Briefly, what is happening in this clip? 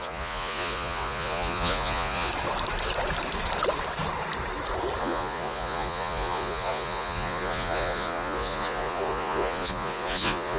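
Creek water flowing steadily.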